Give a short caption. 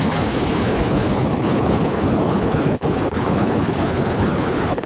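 Ocean surf breaking on a sandy beach.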